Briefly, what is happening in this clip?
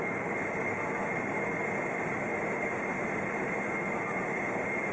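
Steady cabin noise of a KLM Boeing 777-200 taxiing, heard from inside the cabin: its GE90 jet engines' even rush with a thin, steady high whine.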